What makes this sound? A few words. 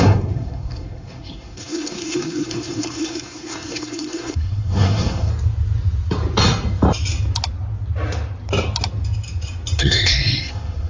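door, water, cookware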